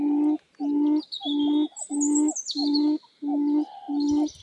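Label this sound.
quail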